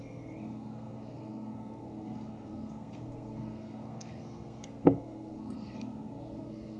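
Steady low machine hum, with one sharp knock a little past the middle.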